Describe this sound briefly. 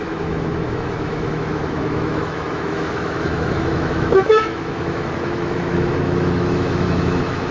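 Vehicle engine running steadily under way, heard from inside the cab.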